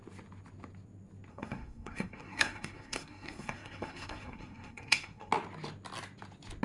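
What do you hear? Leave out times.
Cardboard and paper packaging of a tablet's retail box being handled: a string of small taps and clicks as the paper envelopes and cardboard inserts are lifted out.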